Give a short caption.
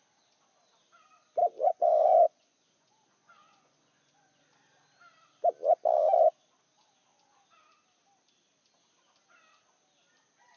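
Spotted dove cooing.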